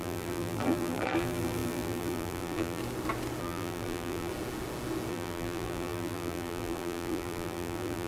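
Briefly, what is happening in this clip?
Handling sounds of a micrometer being set against a small turned steel pin on a lathe.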